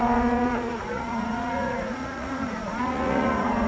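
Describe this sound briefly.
Cattle lowing.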